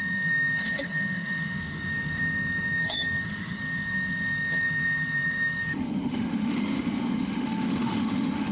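Waste oil burner firing into a furnace: a steady rumbling blast with a thin high whine through it and a couple of light metal clinks. About five and a half seconds in, the whine stops and the burner noise grows louder and deeper.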